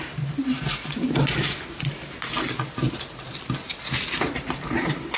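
Origami paper rustling and crinkling as it is folded and pressed flat by hand against a wooden tabletop: an irregular scatter of small dry scratches and taps.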